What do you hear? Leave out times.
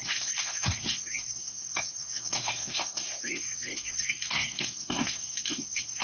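A dodos, a chisel blade on a long pole, chopping into the frond bases of a low oil palm during pruning.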